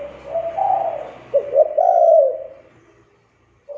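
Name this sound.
dove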